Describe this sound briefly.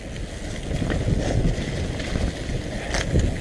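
Wind buffeting the camera microphone and a mountain bike's tyres rumbling over a dirt singletrack at speed, with knocks and rattles from the bike over bumps.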